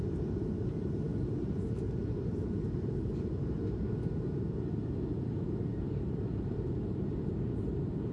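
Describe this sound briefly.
Steady in-flight cabin noise of an Airbus A220-300, heard from a window seat toward the rear of the cabin: an even, low rumble from its Pratt & Whitney PW1500G geared turbofan engines and the air rushing past the fuselage, with a faint thin tone above it.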